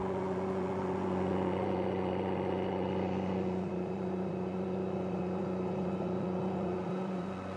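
Challenger MT765B rubber-tracked tractor's diesel engine running steadily under load while pulling an eight-furrow plough through stubble at working depth.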